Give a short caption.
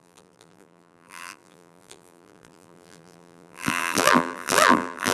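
Power tool on a 14 mm socket spinning the nut off a sway bar link in short trigger bursts, each whirring up and back down in pitch: three bursts early on.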